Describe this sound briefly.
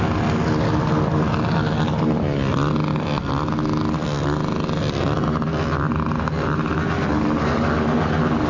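Motorcycle engines of a slow-moving convoy running together, the rider's own bike loudest.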